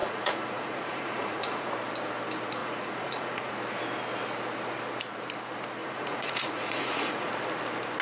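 Scattered small, sharp clicks and taps from hands handling CPU cooler mounting hardware over a motherboard, with a few clicks close together about five seconds in and again near the end.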